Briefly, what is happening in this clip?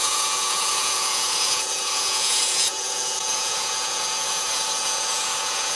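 Bandsaw running steadily and cutting through a thick wooden board along a curve, a constant machine whine with the hiss of the blade in the wood.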